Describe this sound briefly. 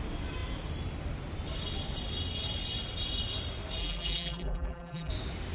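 Road traffic rumbling steadily.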